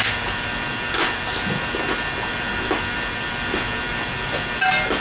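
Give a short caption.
Close-up eating sounds: chewing pizza crust, with scattered short clicks and taps as fingers pick food off a plate.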